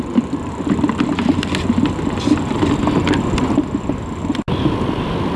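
Steady outdoor noise of wind and sea on an open harbour pier, with a few light clicks scattered through it. The sound breaks off for an instant a little after four seconds in.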